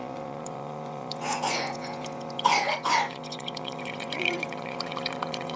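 Automatic bean-to-cup coffee machine running with a steady hum as it brews, coffee starting to trickle into the mug about halfway through. Two short noisy bursts come near the middle.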